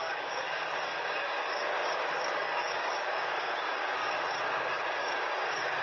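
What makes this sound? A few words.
insect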